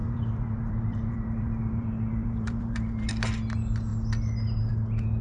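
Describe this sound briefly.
Small birds chirping with short, high calls scattered throughout, over a steady low hum. Sharp clicks and taps come irregularly.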